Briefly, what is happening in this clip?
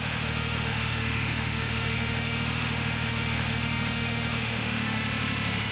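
Small tractor engine running steadily while pulling a rear-mounted implement through the soil, its note shifting slightly a couple of times.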